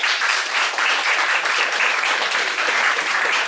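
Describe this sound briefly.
A few soft picked acoustic guitar notes.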